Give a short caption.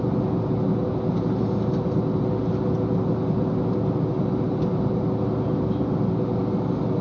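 Steady cabin drone of an airliner standing with its jet engines idling, heard from a window seat over the wing: a constant low rumble with two steady hum tones, unchanging throughout.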